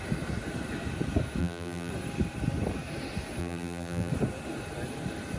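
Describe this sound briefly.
Parked jet airliner running beside the apron, a steady high whine of several tones over a low, crackling rumble.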